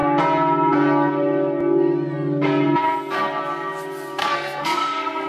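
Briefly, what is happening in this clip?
Large church bells of St Mark's Campanile pealing at close range from inside the belfry, loud.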